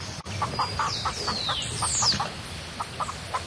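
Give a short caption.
Farmyard chickens.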